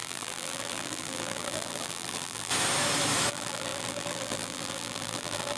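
Unlimited-class pulling tractor's engines running hard, a loud, dense, steady noise with a high-pitched whine over it, heard in an enclosed arena.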